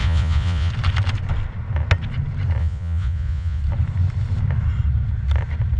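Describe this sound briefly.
Wind rushing over the camera under an open parachute canopy.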